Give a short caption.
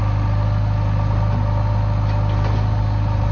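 JCB 3DX backhoe loader's diesel engine running steadily as the machine manoeuvres.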